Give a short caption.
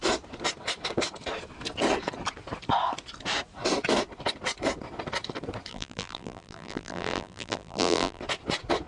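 Close-miked slurping of cup instant noodles: quick, irregular wet sucking bursts as strands are drawn into the mouth, with chewing in between.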